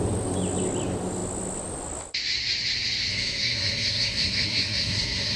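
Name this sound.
insects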